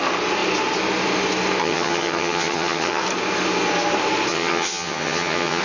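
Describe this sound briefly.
Tracked Caterpillar excavator's diesel engine and hydraulics running steadily as it digs soil and loads a dump truck. The hum carries a few steady held tones, with frequent light ticks and scrapes over it.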